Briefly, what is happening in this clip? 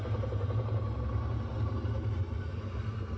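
A machine running with a steady low rumble and hum.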